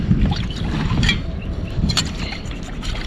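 Wind noise on the microphone, with a few short clinks and knocks from metal dishes being handled.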